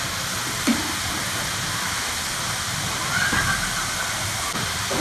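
Potato sticks deep-frying in hot oil, a steady sizzle and hiss: the second, medium-heat fry that makes French fries crisp.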